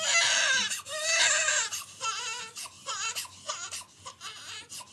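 Newborn baby crying: two long wails, then shorter, weaker cries that fade out near the end.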